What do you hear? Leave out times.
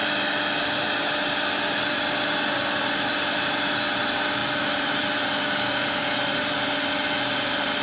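CNC router spindle running with the bit carving a relief pattern into a wooden board, a steady high whine and cutting noise, with the dust-collector blower drawing chips through the spindle's extraction hose. The tone of the cutting shifts a few times as the bit moves through the pattern.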